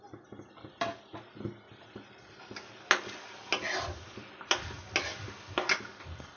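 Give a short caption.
Metal spoon stirring peas in a thick frying masala in a metal kadhai: faint, irregular scrapes and clinks of metal on metal, with a light sizzle between strokes.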